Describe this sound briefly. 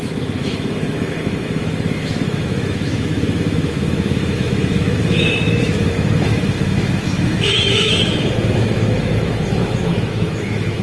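Steady low rumble of road traffic.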